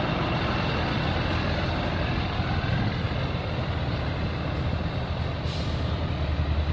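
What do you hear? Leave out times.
Engines of old heavy trucks running as they drive slowly past close by, a steady low rumble.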